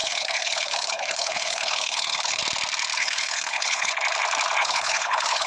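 Battery-operated light-up toy gun firing continuously: a steady, fast mechanical rattle and buzz.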